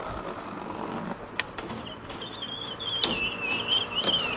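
Skateboard wheels rolling on paving stones, then the tail pop about one and a half seconds in, followed by the board sliding along a steel handrail with a high, wavering squeal that lasts nearly three seconds and dips in pitch near the end.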